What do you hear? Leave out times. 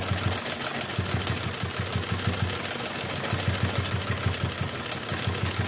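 Domestic sewing machine running steadily at speed, stitching a seam through layered cotton fabric. It makes a fast, even clatter of needle strokes over a low hum.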